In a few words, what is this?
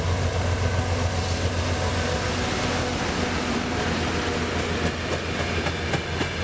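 freight train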